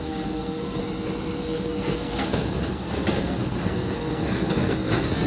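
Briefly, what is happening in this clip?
Tata Hitachi EX210LC crawler excavator's diesel engine running under working load as it digs sand, with a steady whine that comes and goes. It grows louder.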